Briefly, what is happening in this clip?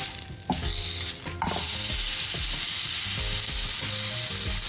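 Bone-in ribeye steak searing in oil in a nonstick frying pan: a steady sizzle, with a few sharp clicks scattered through it.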